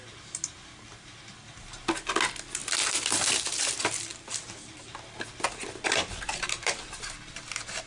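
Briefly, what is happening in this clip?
Plastic shrink wrap being torn and crinkled off a sealed box of trading cards.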